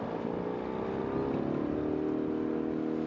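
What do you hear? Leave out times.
Small fishing boat's motor running under way.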